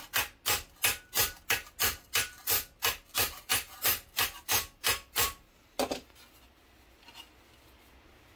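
Body hammer planishing a MIG weld bead on a steel plate held over the vise jaw: steady sharp metallic blows, about three a second, hammering the weld bump flat. The blows stop about five seconds in, followed by a couple of lighter knocks.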